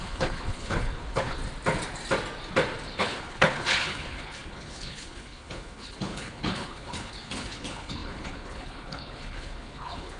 Jiaxing Rd., Zhubei City - construction sound
Construction site construction sound, Traffic sound, sound of the birds